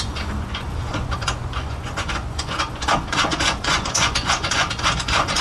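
Light, irregular metallic clicks and rubbing as steel nuts are threaded by hand onto the bolts behind a brake dust shield and caliper bracket. The clicks come more often in the second half, over a low steady hum.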